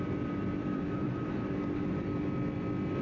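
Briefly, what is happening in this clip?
Airbus A330's turbofan engines spooling up to takeoff thrust, heard from inside the cabin during the takeoff roll.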